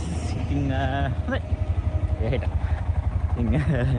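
Three-wheeler auto rickshaw engine idling close by with a fast, even chugging that becomes plain about a second in. Short bits of voice come over it.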